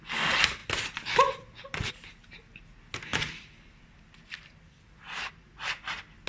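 Short breathy puffs and hisses blown through a rolled tube of wrapping paper, a handful of separate blows spread out, one with a brief hooting note about one and a half seconds in.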